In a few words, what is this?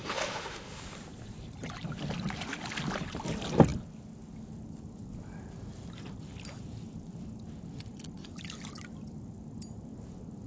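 fish splashing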